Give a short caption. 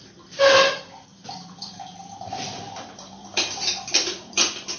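Stainless-steel bowls, plates and a lid clinking and clattering as they are handled on a table.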